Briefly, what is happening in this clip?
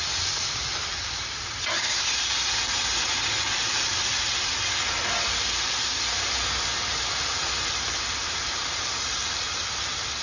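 Marinated chicken thighs sizzling in peanut oil on a hot Blackstone flat-top griddle.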